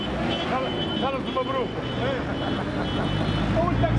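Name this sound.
car horn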